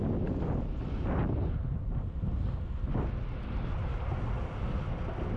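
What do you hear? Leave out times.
Wind buffeting the microphone of a camera moving along on a bicycle: a loud, unsteady low rumble that swells and dips.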